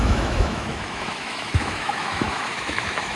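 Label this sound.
brook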